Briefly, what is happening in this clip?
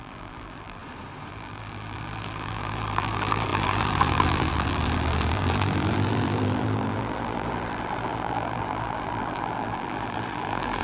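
Cars driving past one at a time, about four in turn, each engine revving up as it pulls away.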